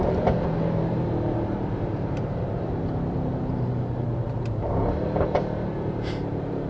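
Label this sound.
car engine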